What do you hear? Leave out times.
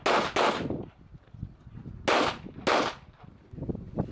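Handgun shots fired in quick pairs (double-taps) at targets during an IPSC practical shooting stage: about ten loud shots in five pairs.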